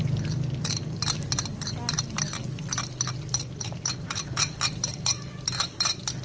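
Metal spoon scraping and tapping garlic paste off a ceramic plate into a karahi: a rapid run of clinks, a few a second, starting about half a second in, over a low steady hum.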